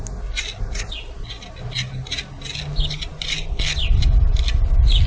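Small metal parts clicking and rubbing as nuts and washers are handled on an electric-bike hub-motor axle, with short falling bird chirps in the background. A low rumble grows louder near the end.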